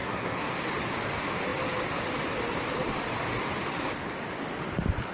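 Stream water rushing steadily over a shallow rocky riffle. A couple of brief low thumps about four and a half seconds in.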